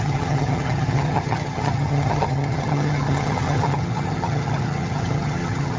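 Off-road vehicle's engine running steadily as it drives over a rough dirt trail, its note shifting about two and a half to three and a half seconds in, with light clicks and rattles over it.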